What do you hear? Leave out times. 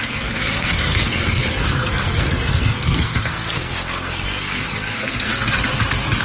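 Plarail battery-powered toy trains running on plastic track.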